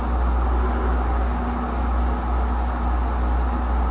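Whirlpool Duet Steam front-load washing machine spinning its drum at 1300 RPM, the maximum spin speed: a steady low rumble with a faint steady hum above it.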